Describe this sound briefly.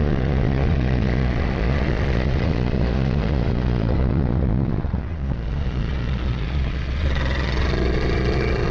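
Piaggio Beverly 400 scooter's single-cylinder engine running under way, heard close from a mount down by the rider's ankle.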